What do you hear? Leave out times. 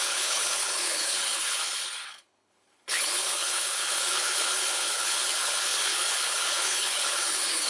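Black+Decker power file, a narrow-belt sander, grinding on a metal bar held in a vice, putting flat spots on it so a drill bit won't slip.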